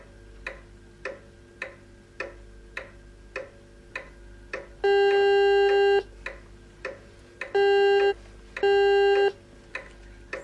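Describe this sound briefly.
A clock ticking steadily, overlaid by a door-entry buzzer: one long buzz, two short ones.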